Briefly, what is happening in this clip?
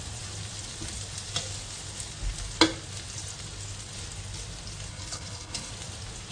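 Sliced shallots sizzling in hot oil in a wok while a spatula stirs them, with occasional sharp taps and scrapes of the spatula against the pan.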